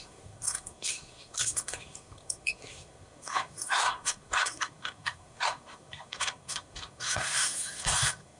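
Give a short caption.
Silicone spatula scraping and pushing buttered crushed biscuit crumbs around inside an aluminium cake tin: faint scattered scrapes and taps.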